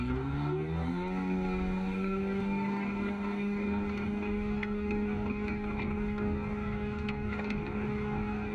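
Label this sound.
ultralight aircraft engine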